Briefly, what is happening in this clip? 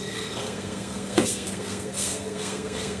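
Metal spoon clinking and scraping on a flat pan as a chapati cooks over a gas burner.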